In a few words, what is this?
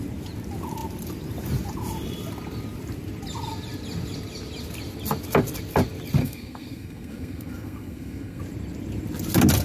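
bird, cast net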